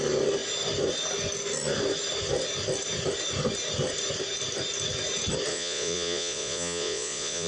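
Electric hand mixer running steadily with a constant hum, its beaters whipping egg whites in a glass bowl. An uneven rattle comes from the beaters as they are moved around the bowl.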